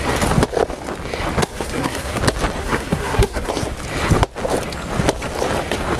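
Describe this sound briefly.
Dry banana leaves and undergrowth rustling, crackling and snapping as plants are pulled and broken by hand, with many irregular sharp cracks.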